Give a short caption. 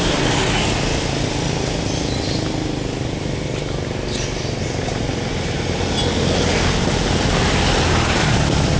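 Street traffic.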